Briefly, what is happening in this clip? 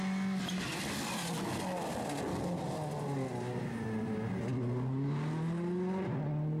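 Ford Fiesta rally car's engine revving hard, its pitch climbing and dropping again and again through gearchanges and lifts for corners.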